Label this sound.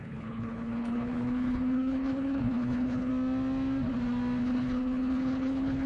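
race car engine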